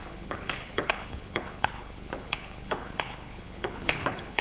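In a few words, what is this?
table tennis ball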